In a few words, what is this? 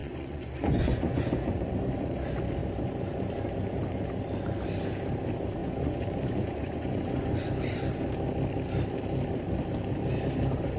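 boat motor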